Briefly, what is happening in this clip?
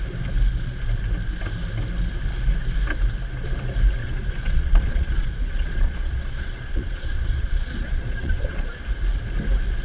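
Water rushing and splashing in a sailing boat's wake, with wind rumbling low on the microphone.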